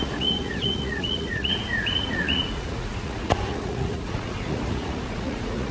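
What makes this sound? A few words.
bird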